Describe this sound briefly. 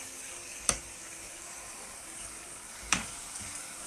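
Onion and minced-meat filling frying in a pan with a steady sizzle while a silicone spatula stirs it, with a few sharp knocks of the spatula against the pan.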